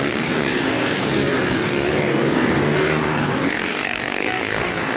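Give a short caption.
Several motocross bikes' engines revving hard as they race around a dirt track, pitch rising and falling repeatedly as riders open the throttle and shift.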